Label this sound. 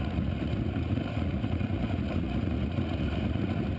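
race car engine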